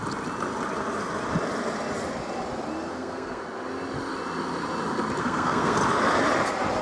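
Cars driving across a road level crossing, one passing close and loudest about six seconds in, over steady wind noise on the microphone.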